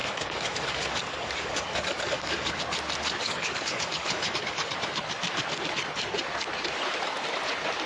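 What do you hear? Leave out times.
Shallow stream running over stones.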